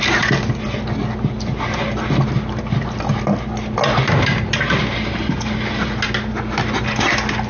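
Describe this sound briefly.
Two dogs eating from plastic slow-feeder maze bowls: irregular clicks, knocks and rattles as the food is nosed and licked around the ridges of the bowls.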